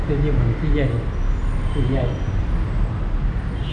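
Steady low rumble of road traffic, with indistinct voices speaking briefly over it near the start and again about two seconds in.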